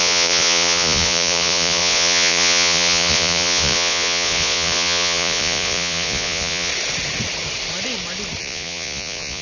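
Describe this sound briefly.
Small waves breaking and washing in over a shallow beach, with wind buffeting the microphone in low, uneven gusts.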